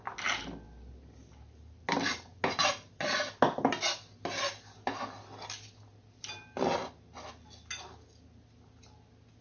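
Chef's knife knocking and scraping on a wooden cutting board as chopped celery is gathered and pushed into a bowl: a run of separate sharp knocks, about two a second, thinning out near the end.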